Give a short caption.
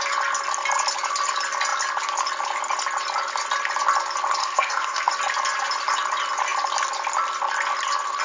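Water trickling and splashing steadily down the metal leaf tiers of a Sunnydaze copper flower-petal outdoor fountain into its pebble-filled basin.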